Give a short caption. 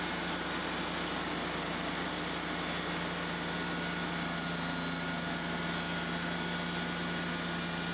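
Wood-Mizer LT35HD portable band sawmill running loud and steady as it saws a black walnut log.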